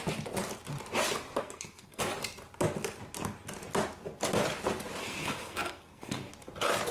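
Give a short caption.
Crumpled newspaper packing crinkling and a cardboard mailing box rustling and knocking as it is unpacked by hand, in irregular bursts with short crackles.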